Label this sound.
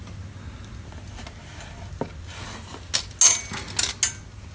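tape measure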